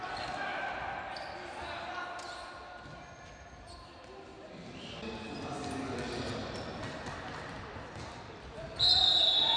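Futsal game sounds in a large echoing sports hall: players' shouts and the ball being kicked and bouncing on the court. Near the end a referee's whistle blows sharply and holds, stopping play for a foul.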